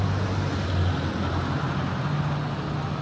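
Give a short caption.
City street traffic.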